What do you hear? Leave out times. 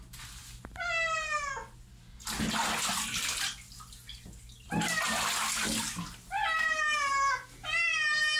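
A cat crying in repeated long meows, each falling in pitch, about five in all, in distress at being bathed.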